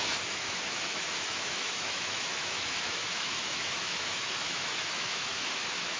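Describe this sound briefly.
Small waterfall pouring over a rock ledge into a plunge pool: a steady rush of falling water.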